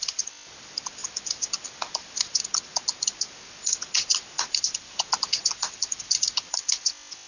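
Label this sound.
keyboard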